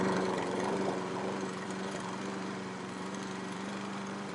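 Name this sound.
lawn mower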